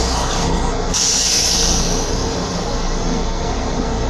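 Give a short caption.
Metro-North M7 railcar toilet flushing: rinse water sprays into the stainless-steel bowl with a hiss that comes and goes.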